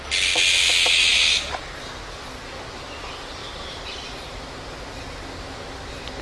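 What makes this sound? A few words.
magpie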